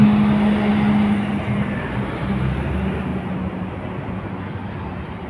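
Double-decker bus engine running close by: a steady low hum over road noise, gradually fading.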